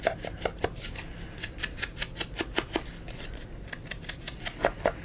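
Round foam ink blending tool being dabbed over a small paper label and an ink pad to distress its edges: a quiet run of short, irregular taps and clicks, a few a second.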